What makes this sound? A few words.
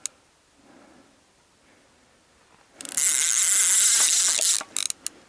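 fishing reel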